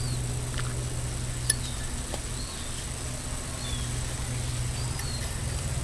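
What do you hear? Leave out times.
Steady low hum, with faint short bird chirps and a few light clicks.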